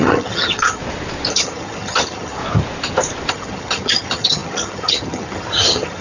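People chewing food close to the microphone: soft, irregular wet clicks and mouth smacks, roughly two a second.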